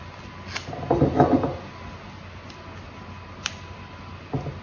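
A small strip of double-sided carpet tape being handled in the fingers, with a short crackly rip about a second in and a few light clicks.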